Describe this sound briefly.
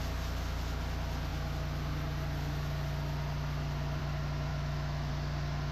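High-pressure drain jetter's engine running at a steady drone, with the hiss of its wash-down wand spraying water across a concrete floor.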